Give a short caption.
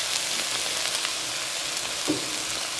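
Sliced shiitake mushrooms and onions sizzling in a frying pan as they are stir-fried, with a steady frying hiss and the spatula clicking and scraping against the pan now and then.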